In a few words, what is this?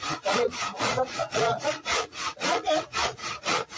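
handsaw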